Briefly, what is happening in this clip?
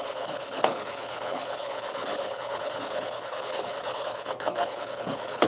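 Steady hiss throughout, with a few light clicks and knocks from a small device being handled and set down on the floor.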